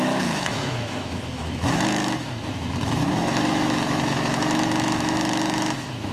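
Mini rod pulling tractor's V8 engine revved twice, its pitch rising and falling each time, then held at a steady higher speed, and cut off near the end.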